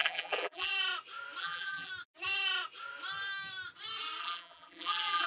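Bleating calls, about five in a row, each drawn out and arching up then down in pitch, with short gaps between them.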